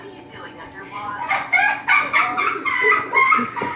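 A child's high-pitched, wordless voice calling and squealing, getting louder from about one and a half seconds in.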